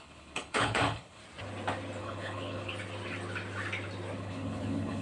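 Two sharp clanks of metal kitchenware about half a second in, then water running from the tap of an RO water purifier into a vessel over a steady low hum.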